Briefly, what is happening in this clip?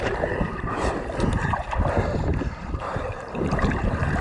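Ocean water splashing and sloshing against a capsized plastic kayak close to the microphone, with wind buffeting.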